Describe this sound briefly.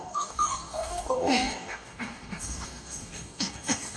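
Cockapoo puppies whining and yipping as they play, with short high calls that bend in pitch.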